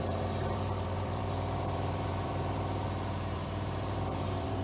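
1963 Oldsmobile Jetfire's 215 cubic-inch aluminium V8 running steadily at a constant speed during its camshaft break-in run.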